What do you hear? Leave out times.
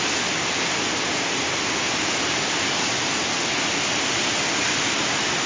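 Floodwater pouring through a dam's open spillway gates and churning below: a loud, steady rush of water.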